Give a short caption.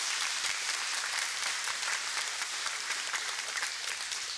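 Audience applauding.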